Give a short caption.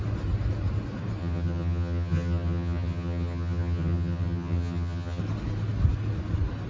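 Crayon scribbling back and forth on paper as a picture is coloured in, with a few soft knocks against the table.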